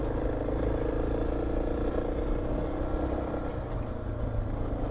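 Suzuki DR650's single-cylinder four-stroke engine running steadily while the motorcycle is ridden off-road.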